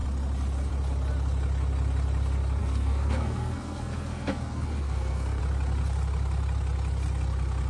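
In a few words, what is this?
4x4 engine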